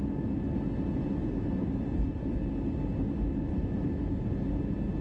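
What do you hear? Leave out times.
Cabin noise of an Airbus A320neo rolling on the ground: a heavy rumble from the wheels.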